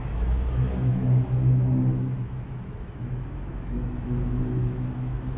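City road traffic: a vehicle engine runs with a steady low hum that swells to its loudest about one and a half seconds in and then eases off.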